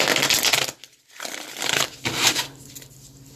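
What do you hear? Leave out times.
A deck of tarot cards being shuffled by hand.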